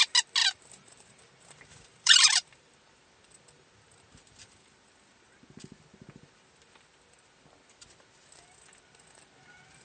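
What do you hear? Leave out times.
Boiled potato grated on a metal box grater.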